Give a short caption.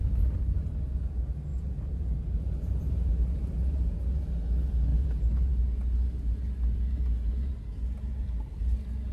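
Low, steady rumble of a car driving along a rough road, heard from inside the cabin.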